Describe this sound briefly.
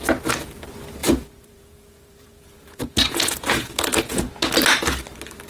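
Hands pressing, squishing and stretching a thick green slime, giving quick sticky crackles and small pops.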